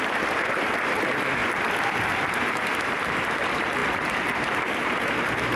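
Large arena crowd applauding steadily, a dense continuous clapping.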